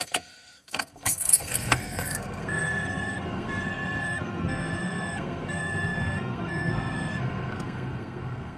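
Keys jangling and clicking, then a car engine starts about a second in and runs steadily, while the car's warning chime beeps five times.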